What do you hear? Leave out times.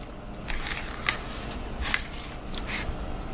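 Chef's knife chopping a thin egg omelette into strips on a cutting board: irregular sharp knocks of the blade striking the board.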